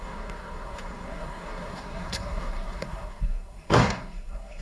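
Steady outdoor background hiss, then a wooden door being handled, with a loud thump about four seconds in and more knocks near the end.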